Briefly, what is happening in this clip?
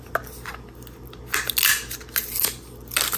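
Plastic packaging being handled and opened.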